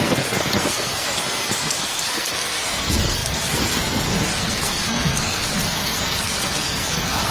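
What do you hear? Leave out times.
Heavy rain pouring steadily, with rolling thunder.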